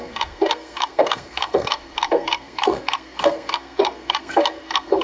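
Clock ticking fast and evenly, about four ticks a second, each tick followed by a brief low ringing tone.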